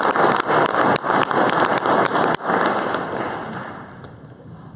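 Audience and panel applauding: many hands clapping fast, stopping fairly suddenly about two and a half seconds in and fading out over the next second or so.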